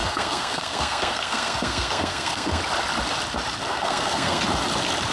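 Pool water splashing and churning without a break as several swimmers stroke and kick their way across, with irregular slaps of arms hitting the surface.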